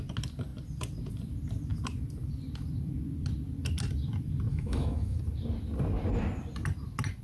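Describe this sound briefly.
Irregular small clicks and taps of metal and plastic parts as a Kärcher K5 high-pressure pump is pressed together and its bolts are turned in by hand, over a steady low rumble.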